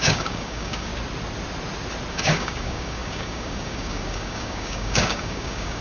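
Three short, faint wooden strokes about two and a half seconds apart, from hand work on a thin wooden instrument board.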